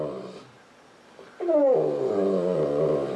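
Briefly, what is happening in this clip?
Saint Bernard crying for attention in long, baby-like moans.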